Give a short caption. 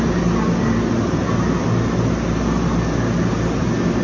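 Hankyu Takarazuka Line electric train running: a steady rumble with a low hum.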